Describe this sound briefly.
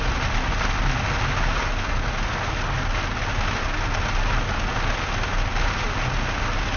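Rain falling on a moving car, heard from inside the cabin, over steady road and engine noise.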